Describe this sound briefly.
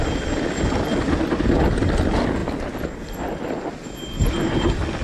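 Mountain bike riding fast down a rocky dirt trail: tyres crunching over rock and loose gravel, with the bike rattling and clattering over bumps. The noise runs without a break, with many sharp knocks.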